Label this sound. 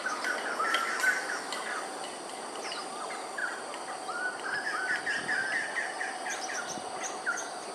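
songbirds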